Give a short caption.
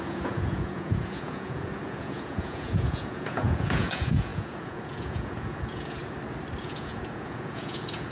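A small knife cuts wedges from an onion held in the hand, making repeated short crisp cuts and clicks as the pieces drop onto tomatoes in a metal baking tray.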